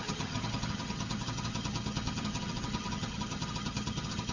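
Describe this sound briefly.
A 1978 Honda NC50 Express moped's 49cc two-stroke single-cylinder engine running through its stock, unmodified muffler.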